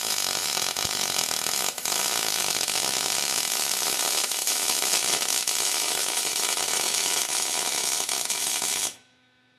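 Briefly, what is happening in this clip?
Electric arc welding.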